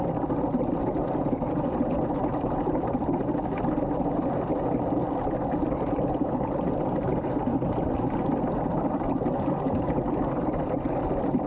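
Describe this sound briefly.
Water swirling down a sink drain in a vortex: a steady, unchanging rushing of water, heaviest in the low end.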